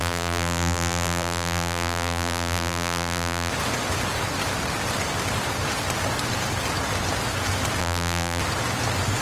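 Heavy rain falling on wet pavement: a steady, even hiss with a low rumble underneath.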